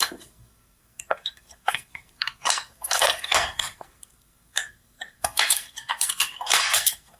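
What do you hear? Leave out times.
Plastic covers and clips of a Porsche Cayenne LED headlight assembly being unclipped and handled on a wooden bench: irregular sharp clicks and short bursts of plastic clatter with brief quiet gaps between them.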